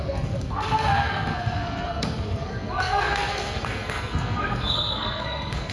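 Basketball bouncing on a gym floor amid shouts from players and spectators, echoing in a large indoor sports hall.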